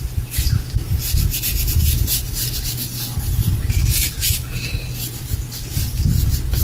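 Colored pencil scratching on paper in many short, quick strokes as it colours in an outlined band, faint, with a few soft low bumps.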